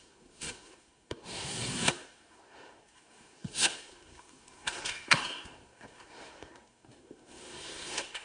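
Steel putty knife scraping and dragging across a patched plaster wall in several separate strokes. There are short scrapes at first and a longer drawn-out stroke about one and a half seconds in, and another long stroke near the end.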